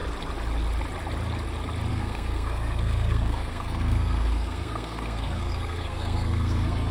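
Small rocky woodland brook trickling and splashing over stones: a steady rush of running water. A low hum swells twice beneath it.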